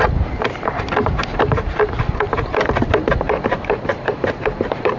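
Sealed metal ZU-23 ammunition tin being cut open around its rim with a hand opener: a quick run of short, sharp metallic clicks, about five a second, as the opener bites along the edge of the lid.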